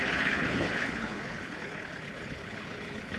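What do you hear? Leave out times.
Street traffic heard from inside a car with its side window open: a steady road-noise wash.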